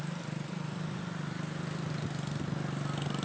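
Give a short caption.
A muddy, swollen river rushing over rocks, heard as a steady rushing noise.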